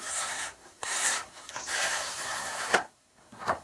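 Aluminium-backed LED board strip scraping as it is slid out of an LED tube light's housing, a rubbing sound for about three seconds with a click about a second in, then a few light knocks near the end.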